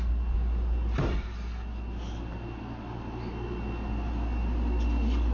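A bedroom door being pushed open with two short knocks, then the steady low hum of a window air conditioner, growing a little louder toward the end, with a faint thin whine above it.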